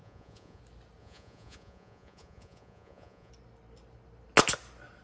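Pneumatic brad nailer firing once about four and a half seconds in, a single sharp snap as it drives a brad to tack a board in place.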